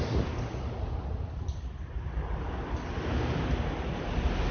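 R160 subway train running past the platform: a steady rushing rumble that dips slightly about one and a half seconds in, then grows louder toward the end.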